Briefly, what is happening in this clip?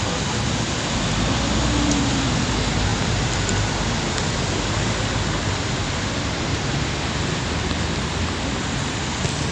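Steady hiss of rain falling on wet pavement.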